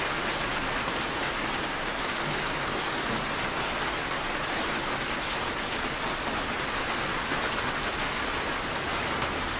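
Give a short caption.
Steady rain on a moving car, heard from inside the cabin: an even hiss with the odd sharp tick of a drop striking the glass or body.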